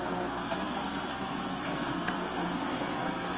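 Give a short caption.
Diesel engine of an amphibious long-reach excavator running steadily under load while it digs.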